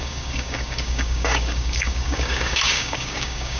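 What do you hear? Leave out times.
A person chewing a bite of buffalo chicken flatbread: faint mouth clicks and small crunches.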